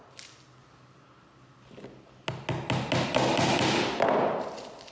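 A small hammer driving steel tacks through a sheepskin into a wooden board. After a quiet first half, it gives a quick run of about nine sharp, ringing taps over about two seconds.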